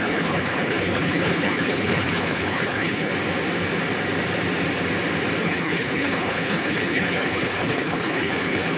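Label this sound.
jet aircraft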